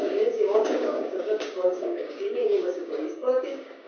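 Speech only: a woman talking continuously to the room.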